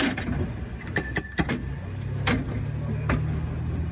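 A stationary cable car on its street track: several sharp metallic clanks, and a brief ringing tone about a second in. A low hum of passing road traffic grows louder in the last second or so.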